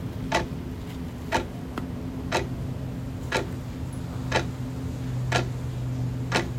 Sound effects > Objects / House appliances
this one is recorded with an Clock inside the washing/drying room because usually, they are quiet in there. there were some noises in the audio like in: #0:45 or before the last tick. however, as of writing this, i don't have time to do so, if your fine with those sounds, that's good.
Ticking, Atmosphere, Indoor, Clock, Cinematic, Dark, Ambient